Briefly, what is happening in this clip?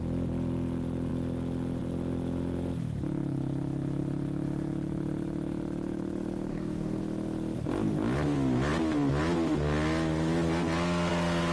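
Motorcycle engine running steadily.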